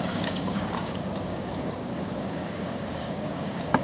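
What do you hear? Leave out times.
Steady high-pitched shrilling of insects, with a few sharp clicks.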